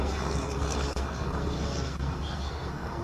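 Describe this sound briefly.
Outdoor nest-camera ambience.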